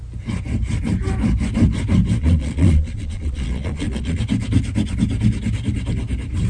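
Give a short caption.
Oil pastel rubbing on construction paper in rapid short strokes, drawing lines for texture.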